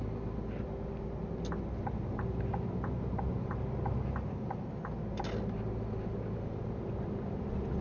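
Truck's diesel engine running steadily at road speed, heard from inside the cab as a low hum. A run of light ticks sounds through the middle, and two sharper clicks come about one and a half and five seconds in.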